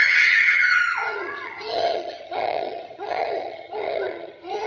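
Laughter: a high, squealing laugh, then a steady run of laughs repeating about twice a second.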